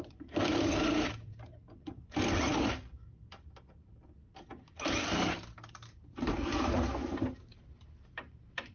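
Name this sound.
drill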